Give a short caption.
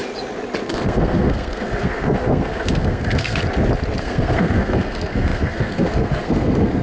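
Wind buffeting the microphone of a moving e-bike in gusts, with scattered light clicks and rattles.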